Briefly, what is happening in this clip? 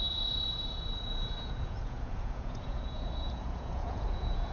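Outdoor ambience: a steady low rumble.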